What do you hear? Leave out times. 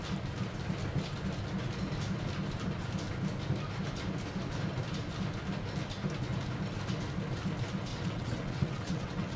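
Belt-driven metal lathe and overhead line shaft running steadily, with a fast, even clatter from the belts and pulleys.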